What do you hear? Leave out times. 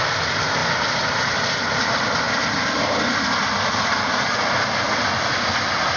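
Boeing 737-800's CFM56-7B turbofan engines at high power in reverse thrust during the landing rollout.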